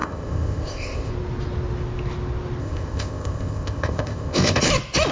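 Red cordless ratchet running in two short bursts near the end, spinning out a 13 mm strut tower bar bolt, over a steady background hum. A few light metallic clicks come about a second in.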